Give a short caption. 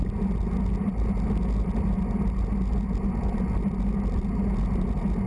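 Wind buffeting a handlebar-mounted camera's microphone on a road bike riding at race speed, with road vibration through the bars: a loud, steady low rumble.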